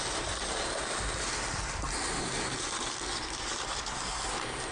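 Shredded paper packing and tissue paper rustling and crinkling as hands dig out and handle a tissue-wrapped container; it dies down near the end.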